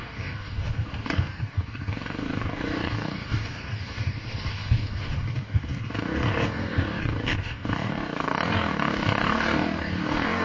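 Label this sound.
dirt bike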